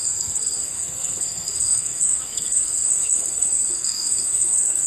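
Steady, high-pitched chorus of insects, a continuous shrill drone with no breaks.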